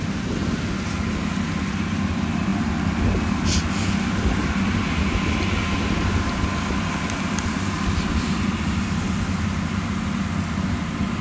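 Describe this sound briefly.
Claas Lexion 760 TT combine harvester running steadily as its unloading auger pours shelled maize into a trailer: a constant engine drone with a faint steady whine, and a couple of brief ticks.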